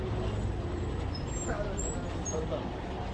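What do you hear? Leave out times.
Busy street ambience: motor traffic with people talking around.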